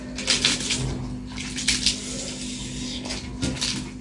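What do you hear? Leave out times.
Eating sounds from people eating rice and fried chicken with their hands: wet chewing and mouth noises in irregular bursts.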